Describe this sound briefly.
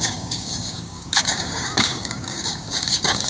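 Metal spade digging into wet sand.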